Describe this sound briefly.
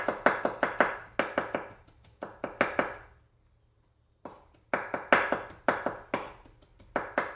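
Large kitchen knife rapidly mincing garlic on a wooden cutting board.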